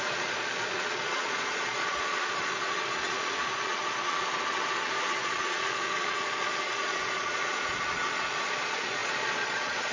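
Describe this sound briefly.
Leblond 19 x 84 Servo Shift engine lathe running its spindle and chuck at 1160 RPM without a cut: a steady hum with a whine of several held tones from the headstock drive.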